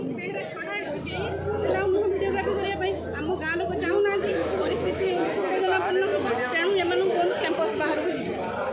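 Several people talking at once: overlapping, indistinct chatter of a small group of voices.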